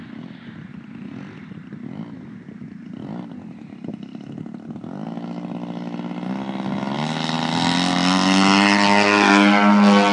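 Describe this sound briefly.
Engine of a giant-scale RC aerobatic airplane running low and uneven at idle, with a few sharp knocks.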